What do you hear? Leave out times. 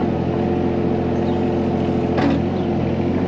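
John Deere 17G mini excavator's diesel engine running steadily during digging, its note changing briefly a few times, with several sharp clicks and knocks over it.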